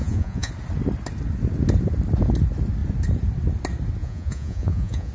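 Outdoor street ambience: a steady low rumble with scattered sharp taps, like a hand tool striking stone paving, roughly once a second.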